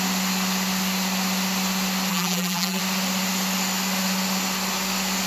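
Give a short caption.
Bosch angle grinder switched on and spinning up to speed, running steadily at full speed with a hum and whine.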